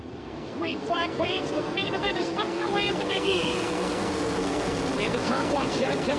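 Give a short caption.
World of Outlaws 410 sprint cars racing in a pack, several V8 engines running hard and rising and falling in pitch on and off the throttle.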